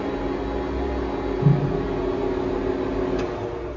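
Phoebus PGM-GVS300A milling machine motor switched on with a click, then running with a steady whine. The whine fades out just before the end, leaving a low hum.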